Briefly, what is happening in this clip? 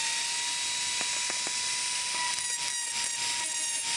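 Handheld rotary tool with a pink abrasive grinding stone, running at high speed with a steady high whine. In several bouts the stone grinds against the metal of a hand-forged drawing compass with a rasping sound, and the whine sags slightly in pitch under the load.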